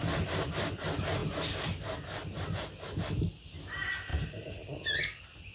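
Wooden frame of a bee box level rubbing and scraping on a flat board as hands press and rock it to check it sits flat, in a run of quick scratchy strokes that die down after about three and a half seconds. A brief high chirp sounds about five seconds in.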